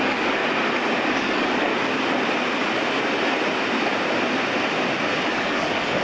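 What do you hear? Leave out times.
Multiple-unit passenger train running into the platform, a steady rumble and hiss with no clear wheel rhythm.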